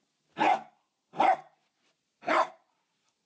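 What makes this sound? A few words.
dog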